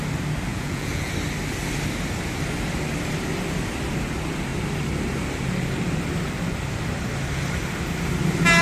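JR205 series electric commuter train approaching, sounding its horn in two short blasts in quick succession near the end, over a steady low rumble that grows louder as the train draws near.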